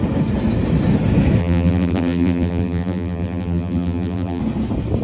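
Freight train's flat wagons rolling past at speed, steel wheels rumbling on the rails; the sound drops away sharply near the end as the last wagon clears.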